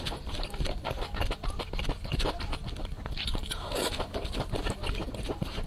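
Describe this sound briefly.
Close-miked eating.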